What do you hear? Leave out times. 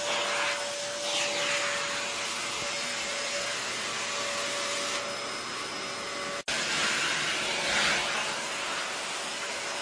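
Corded vacuum cleaner running steadily with a constant motor whine, its suction noise swelling and easing as the nozzle is drawn over clothing covered in shed husky fur.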